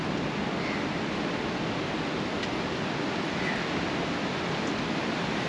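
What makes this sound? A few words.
ambient noise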